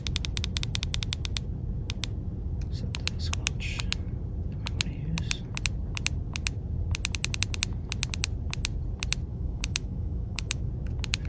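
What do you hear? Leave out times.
Runs of quick clicks from the buttons of a Baofeng UV-5R handheld radio's keypad, pressed over and over to step through its menu, with short pauses between runs, over a steady low hum.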